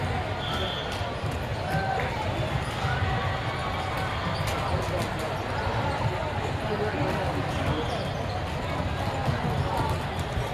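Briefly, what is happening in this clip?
Busy indoor volleyball tournament ambience in a large hall: many voices in the background, volleyballs being struck and bouncing on the courts, and several short, high, steady whistle blasts.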